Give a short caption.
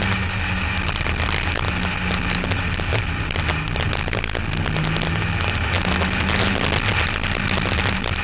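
Open-top sports car running at road speed with its top down: a steady engine drone that shifts pitch slightly a few times with the throttle, under heavy wind and road noise.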